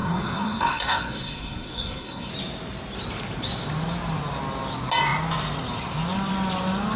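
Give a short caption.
Birds chirping outside.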